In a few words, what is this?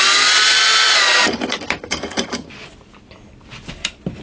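drill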